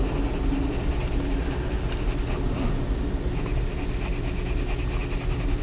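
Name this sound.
coloured pencil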